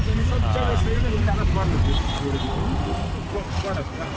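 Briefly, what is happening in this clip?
Steady low rumble of a car's engine and tyres heard from inside the cabin while driving through city traffic, with voices talking underneath.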